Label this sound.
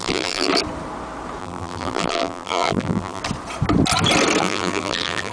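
handling noise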